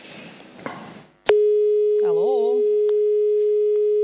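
Telephone line tone over the studio's call-in line: after about a second and a half a loud, steady single tone starts suddenly and holds. It is the sign that the caller has hung up and the line is dead.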